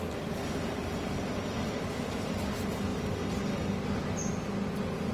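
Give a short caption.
Steady hum of a 200-ton CNC hydraulic press brake running idle.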